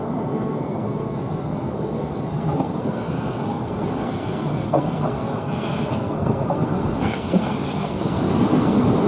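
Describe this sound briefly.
Electric train pulling into a station platform.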